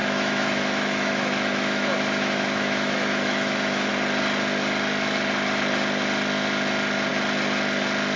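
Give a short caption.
An engine running steadily at constant speed, an even drone that does not change.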